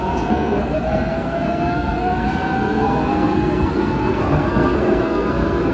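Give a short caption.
Incheon Metro Line 1 train's Alstom IGBT traction inverter and motors whining as the train accelerates away from a station, the whine rising in pitch in several overlapping glides. Underneath, the rumble of the wheels on the rails grows gradually louder as speed builds.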